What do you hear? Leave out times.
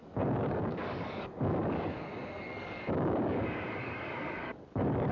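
Heavy artillery guns firing in a steady series.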